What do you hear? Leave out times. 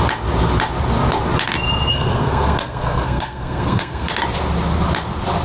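Hand hammer striking a red-hot steel Bowie knife blade on a steel post anvil.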